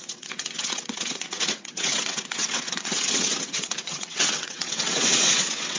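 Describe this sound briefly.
Plastic LEGO parts bag crinkling as it is handled and emptied, with small plastic bricks and plates clicking and clattering onto a wooden tabletop, in bouts with short pauses between.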